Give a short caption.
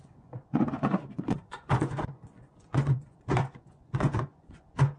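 Irregular light clicks, clacks and scuffs of hard plastic as eggs are set into a plastic egg tray and small plastic drink bottles are lined up in a clear plastic storage box.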